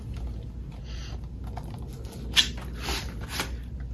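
Plastic Blu-ray case being handled: faint rustling with a few light clicks and taps, the sharpest about two and a half seconds in and two smaller ones soon after.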